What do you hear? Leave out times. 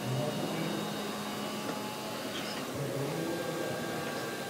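Steady low background noise of a trade-show hall, with faint distant voices and no distinct sound events.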